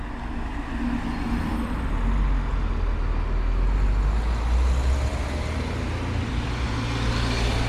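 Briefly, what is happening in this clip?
A heavy motor vehicle passing at street level.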